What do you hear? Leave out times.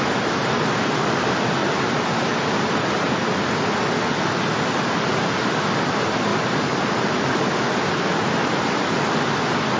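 Fast river water rushing and churning over rocks in rapids, a steady, unbroken noise.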